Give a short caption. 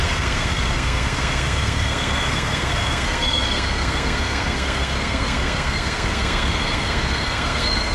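Road traffic on a wet village road, with a steady hiss of rain and tyres and the low rumble of passing vehicles.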